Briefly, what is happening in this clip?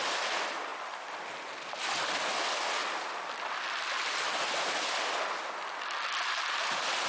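Small lake waves washing up onto a pebble beach.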